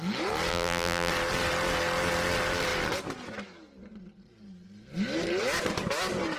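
Lamborghini Aventador S's V12 through a straight-piped Capristo exhaust, revved up from idle and held high and steady for about three seconds, then dropping back to idle. About four and a half seconds in it is revved again in quick blips, with sharp crackling pops from the exhaust.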